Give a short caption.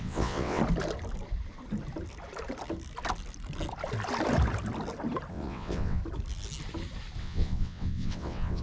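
A double-handled baitcasting reel being cranked and rod handling noise while a hooked fish is reeled in on a small boat, with irregular knocks and water noise against the hull.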